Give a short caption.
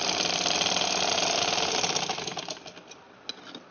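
Singer sewing machine stitching a seam through cotton fabric, a fast steady run of stitches.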